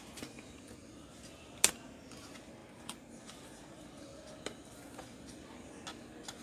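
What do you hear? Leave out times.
Sharp plastic clicks and snaps from an HP EliteBook 840 laptop keyboard being pried out of its frame with a small tool.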